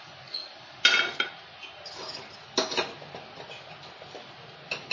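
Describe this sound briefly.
Silicone spatula scraping dry-roasted coriander seeds out of a nonstick pan into a steel bowl.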